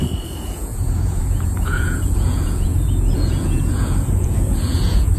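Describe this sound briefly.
Open-country ambience.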